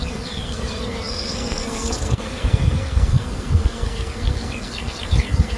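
Mud dauber wasp buzzing steadily, with rapid high chirping in the background through the middle and a few low thumps, the loudest near the end.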